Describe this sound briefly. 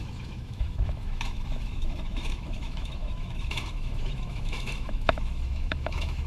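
Keyboard percussion instruments on wheeled carts being pushed along a concrete sidewalk: casters rumbling and the metal frames rattling and clicking irregularly.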